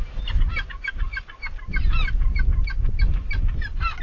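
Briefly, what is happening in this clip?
Gulls calling: a few separate squawks.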